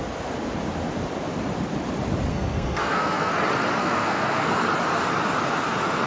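Steady rushing of floodwater, with a brief low thump of wind on the microphone just after the start. About halfway through it cuts to a louder, brighter rush of a fast-flowing flood torrent.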